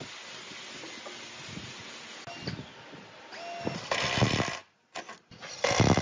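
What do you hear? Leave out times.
Cordless drill driving screws into wooden boards, in several short bursts of the motor with pauses between.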